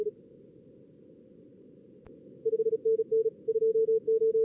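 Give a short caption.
Fast Morse code (CW) from SkookumLogger's contest practice simulator at about 38 words per minute.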